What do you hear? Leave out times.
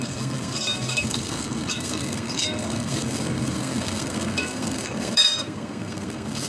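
A metal spoon clinks against a glass bowl of yogurt several times.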